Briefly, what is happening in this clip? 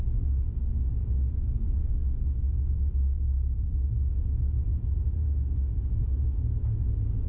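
PESA Twist II tram running, heard from inside the driver's cab: a steady low rumble of the running gear and motors, with a faint hum over it and an occasional faint tick.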